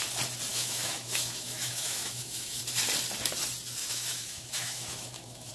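Plastic wrap and disposable plastic gloves crinkling in irregular crackles as raw ground pork is peeled and tipped out of its plastic tray into a bowl. A steady low hum sits underneath.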